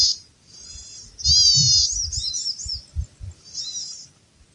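Male cisticola calling from a treetop: four short, buzzy, high notes. The loudest, about one and a half seconds in, runs straight into a quick warbling twitter. Low rumbles of handling or wind on the microphone lie under the calls.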